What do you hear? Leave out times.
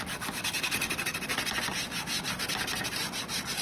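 Green scouring pad scrubbing rapidly back and forth over the plastic frame of an HP printhead cleaning cassette, cleaning off ink residue: a continuous scratchy rubbing, with two sharper knocks.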